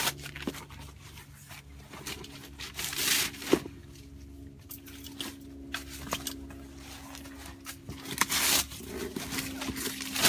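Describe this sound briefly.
Gift-wrapping paper being torn and crumpled off a long cardboard box, in many irregular short rips and rustles.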